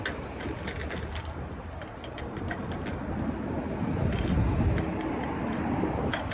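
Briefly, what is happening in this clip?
Metal wrench clinking against the lug nuts of a trailer's aluminum wheel as the nuts are checked for tightness: a dozen or so sharp clinks scattered irregularly.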